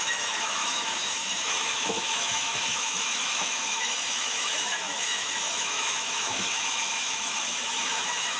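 Sawmill band saw ripping lengthwise through a log, its steel blade running steadily through the wood, most of the sound high-pitched.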